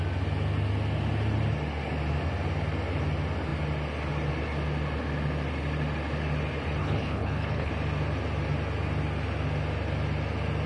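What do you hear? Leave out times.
Heavy diesel engines running steadily.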